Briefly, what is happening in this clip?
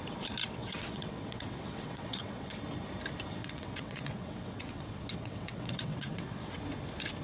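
Metal ring of a Hanayama Cast Box puzzle clinking and scraping against the cast-metal cube as it is worked through the openings: scattered light metallic clicks.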